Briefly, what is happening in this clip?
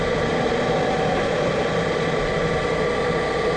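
CNC engraving machine running during a laser-diode pass over wood: a steady machine whir and hiss with a constant high whine, unchanging throughout.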